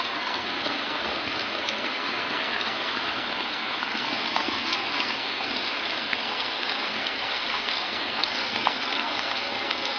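Heavy rain pouring steadily onto a waterlogged yard, a dense, even hiss of drops splashing into standing water.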